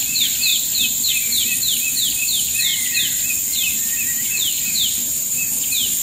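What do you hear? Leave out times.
Forest ambience: a steady high insect drone throughout.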